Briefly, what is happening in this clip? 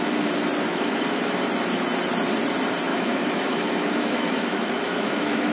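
High-speed jumbo roll slitting and rewinding machine for tissue paper running at about 800 metres a minute: a steady rushing noise of rollers and moving paper web with a low hum running through it.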